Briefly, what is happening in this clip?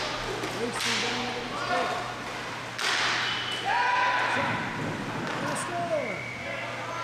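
Inline hockey play in a rink: several sharp cracks of sticks hitting the puck and the puck striking the boards, with players shouting between them.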